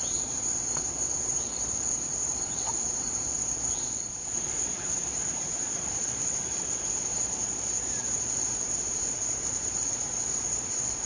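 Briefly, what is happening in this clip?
Steady, high-pitched insect chorus that goes on without a break.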